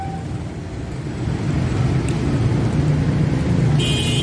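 Slow road traffic of motorcycles and cars, engines running and growing louder. About four seconds in there is a short high-pitched tone, and a second one follows straight after.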